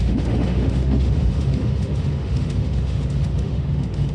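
Steady low rumble of a car's engine and tyres on a wet road, heard from inside the cabin while driving, with faint scattered ticks over it.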